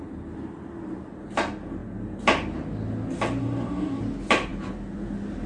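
Kitchen knife chopping raw pumpkin into small cubes on a cutting board: four separate sharp knocks, each blade stroke hitting the board about a second apart.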